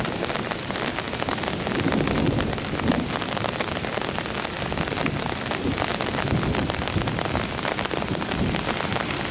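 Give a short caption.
Steady hiss of water and rain around a rocky mountain stream starting to rise in a flash flood after a heavy thunderstorm.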